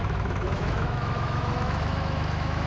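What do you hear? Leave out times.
Deutz 5206 tractor's air-cooled diesel engine running steadily, heard from inside its old cab, with faint squeaks and rattles.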